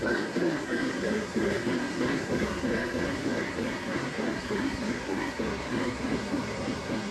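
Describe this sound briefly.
Three-rail O-gauge model steam locomotive and its passenger cars running past on the layout track, a continuous mechanical rumble of motor and wheels on the rails.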